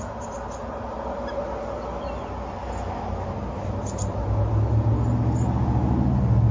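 A motor vehicle passing, its low rumble swelling through the second half and loudest near the end. Short, high chips of small birds are scattered through it.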